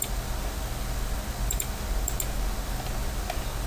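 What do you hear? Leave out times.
Computer mouse clicking.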